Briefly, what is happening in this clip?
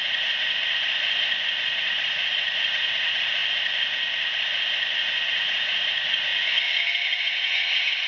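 Steady whirring of OO gauge model trains running on the layout, the motors and wheels turning on the rails.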